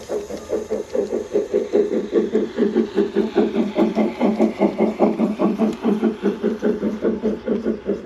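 A model train locomotive running past, making a steady rhythmic pulsing beat of about four to five beats a second that grows louder from about a second in.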